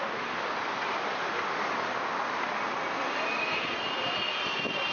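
Boeing 777's jet engines running as the airliner taxis on the runway: a steady rushing noise, with a high whine that comes in about three seconds in and grows stronger.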